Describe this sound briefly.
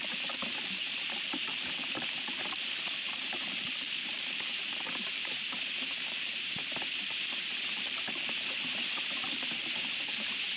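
Hail falling steadily on a stick nest and surrounding branches: a dense hiss full of small ticks as hailstones strike.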